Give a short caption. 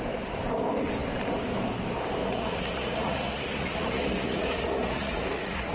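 Outdoor riverside ambience: wind buffeting the microphone over a steady rumble of road traffic.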